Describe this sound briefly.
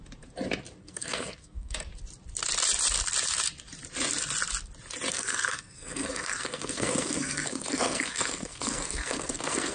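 Dry soap curls being crushed and crumbled by hand, breaking into flakes with a crisp crackling and crunching.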